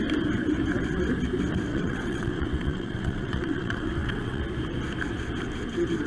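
Model train's electric motor and wheels running along the track, picked up by a camera riding on the train: a steady mechanical running sound with a few light clicks.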